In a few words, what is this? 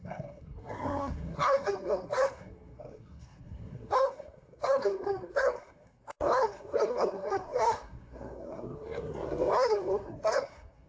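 dog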